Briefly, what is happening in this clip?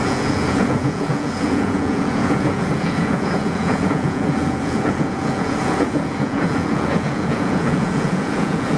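Running sound inside the motor car of a chopper-controlled JR West 201 series electric train: wheels clack over rail joints beneath a steady hum of drive tones.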